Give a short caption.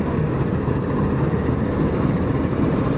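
Pakistan Railways GEU-40 diesel-electric locomotive's diesel engine running steadily at close range with a deep rumble.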